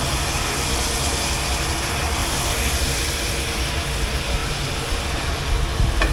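Steady rushing hiss of lamb curry cooking in a large aluminium pot on a gas stove as it is stirred with a wooden spoon, with a single light knock about five and a half seconds in.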